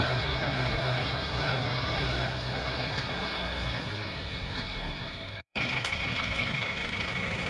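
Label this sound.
tractor engine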